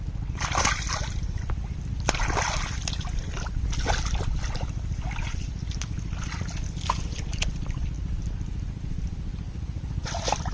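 Hands splashing and sloshing through shallow muddy water while groping for fish. The splashing comes in several short bursts with small drips and clicks between them. A steady low rumble runs underneath.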